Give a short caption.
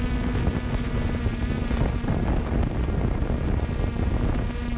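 Quadcopter drone's motors and propellers running in a steady hover, a loud constant-pitched buzz, with wind noise on the microphone.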